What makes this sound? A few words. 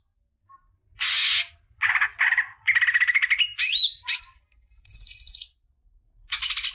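green leafbird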